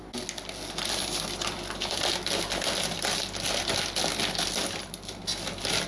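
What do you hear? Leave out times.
Plastic noodle packet crinkling and rustling as it is handled and opened, with dry noodles rattling inside.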